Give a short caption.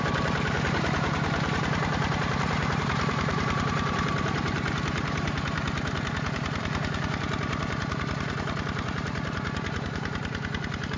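ZT 155 single-cylinder diesel engine of a walk-behind tractor running steadily while working a muddy paddy.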